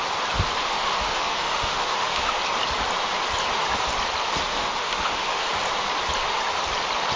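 Forest stream running steadily, a continuous wash of water, with a few soft low thumps of footfalls on the dirt track.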